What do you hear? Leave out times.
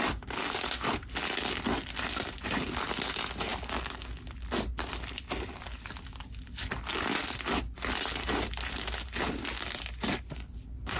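Thick slushy slime packed with flat disc slushy beads, stretched and squeezed by hand: dense crunching and crackling with sharp bubble pops. It comes in spells broken by short pauses.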